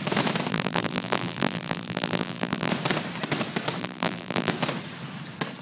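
Aerial fireworks in a rapid barrage: many shell bursts and crackles overlap into one continuous volley, which thins out and gets quieter in the last second.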